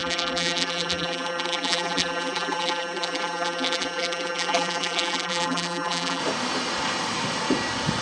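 A steady, loud mechanical hiss with a hum of several steady tones under it, unbroken throughout, with a couple of small knocks near the end.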